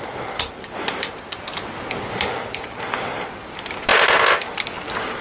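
Plastic pieces of a V-Cube 3x3 puzzle cube clicking and clattering as they are fitted into the partly rebuilt cube by hand, with scattered single clicks and a louder flurry of clicks about three and a half seconds in.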